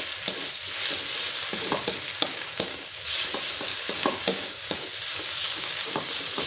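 Shrimp, scrambled egg and spring onion stir-frying in hot oil: a steady sizzling hiss with a spatula scraping and stirring through the pan every half second or so. The sound cuts off suddenly just before the end.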